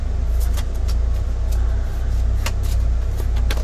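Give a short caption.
Playing cards being handled out of sight: scattered light clicks and taps at irregular spacing, over a steady low hum.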